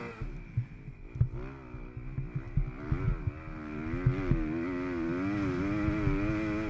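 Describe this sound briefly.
Motocross bike engine, recorded on board, revving up and dropping back again and again as the rider opens and closes the throttle around the dirt track. Frequent knocks and clatter from the bike over the bumps run through it.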